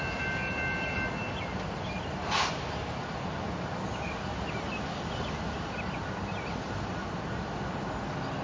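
The end of a blast on a CN diesel locomotive's multi-chime horn, three steady notes cutting off about one and a half seconds in, over the steady low rumble of a light-engine consist of four diesel locomotives rolling slowly. A brief hiss comes about two and a half seconds in.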